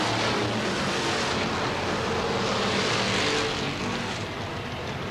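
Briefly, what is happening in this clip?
Pack of V8-powered dirt-track Sportsman stock cars running at speed around the oval.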